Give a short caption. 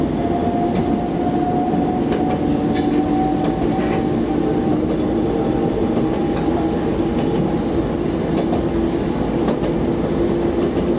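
Enoshima Electric Railway train heard from inside the cab, running on the track.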